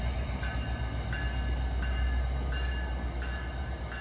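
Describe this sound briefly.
A New Jersey Transit train passes close by at speed.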